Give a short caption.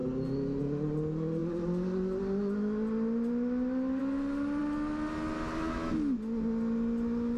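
Loud Benelli TNT 600i inline-four engine with an aftermarket exhaust, heard from the rider's seat: a few quick throttle blips rising and falling.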